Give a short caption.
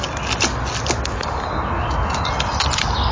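Sharp irregular clicks and scratches of a red squirrel's claws gripping tree bark as it moves on the trunk. Birds sing in the background in two short quick trills, over a steady low rumble of outdoor noise.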